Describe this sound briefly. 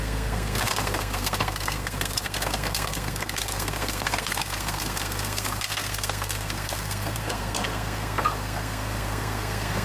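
Sticks and branches of a beaver dam cracking and snapping as a New Holland mini excavator's bucket tears the dam apart, over the steady hum of the excavator's diesel engine.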